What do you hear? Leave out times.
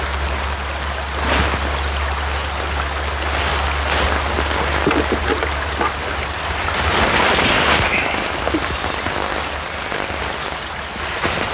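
Steady rush of a fast-flowing river current.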